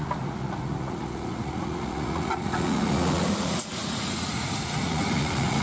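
Heavy diesel trucks, a UD Quester tanker among them, passing close on a rain-soaked road: engines running under the steady hiss of tyres on wet asphalt and falling rain. There is a short click a little under two and a half seconds in. After a brief dip about three and a half seconds in, the hiss grows louder.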